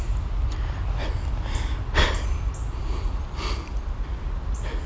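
A person breathing hard through the nose in several short puffs, the loudest about two seconds in, over a steady low rumble. Short high chirps come and go.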